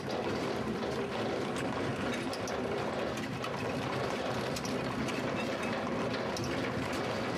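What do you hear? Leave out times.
Horse-drawn wooden wagon rolling along an asphalt road: a steady rattle and clatter from its wheels and frame, full of small rapid knocks.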